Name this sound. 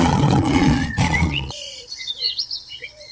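animals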